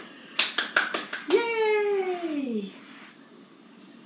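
About five quick, sharp hand claps within a second, then a woman's voice calling out one long note that leaps up and slides down in pitch.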